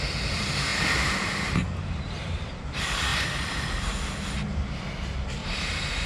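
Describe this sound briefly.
Breath blown hard into the inlet of a mini 220 V flow-sensor booster pump in several long puffs. The airflow trips the pump's flow sensor, and its motor runs underneath with a quiet, steady low hum.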